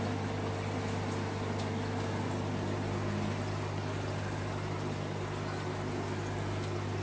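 Aquarium pump running: a steady low hum with a continuous wash of moving water.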